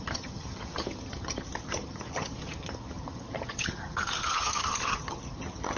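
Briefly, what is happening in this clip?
Close-miked eating sounds: soft chewing and mouth clicks.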